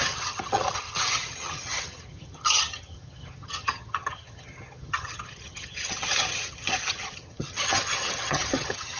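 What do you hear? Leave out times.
Hand work on small metal parts.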